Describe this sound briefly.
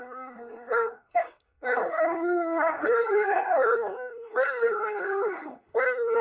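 A Siberian husky and an Alaskan malamute howling together. They give long, wavering howls, the two voices often overlapping.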